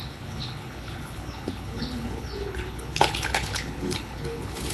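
Blanched squid tipped from a metal strainer into a basin of ice water: a short splash and clatter about three seconds in. A low steady hum and faint repeated bird chirps run underneath.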